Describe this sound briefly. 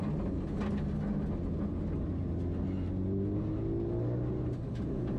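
Mazda 323 GTR rally car's turbocharged four-cylinder engine heard from inside the cabin, revving up through the gears and easing off again and again at speed on gravel. Scattered sharp clicks of gravel striking the car sound over the engine.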